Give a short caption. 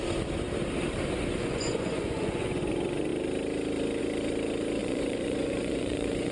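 Racing kart engine heard up close from the onboard camera, running hard.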